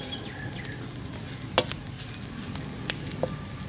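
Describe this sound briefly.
Metal spatula scraping and tapping in a metal wok as garlic and pork fry.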